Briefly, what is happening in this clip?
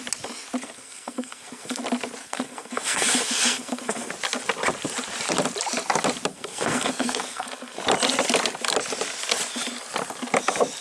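Kayak paddling on flat water: the paddle blades dip and splash in an irregular rhythm, with small knocks and rustles from the boat.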